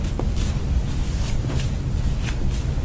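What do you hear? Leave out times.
Low steady room hum with soft rustling of hands and clothing and a few faint clicks, during a chiropractic shoulder adjustment.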